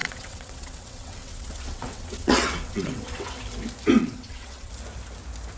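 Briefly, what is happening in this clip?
Chicken burger patties sizzling steadily on a hot cast-iron grill grate over charcoal in a kamado grill.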